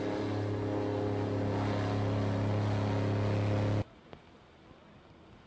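Airboat's engine and propeller running at speed, a loud steady drone that grows louder as the boat comes past, cut off suddenly about three and a half seconds in. After that, a much quieter background with a few faint clicks.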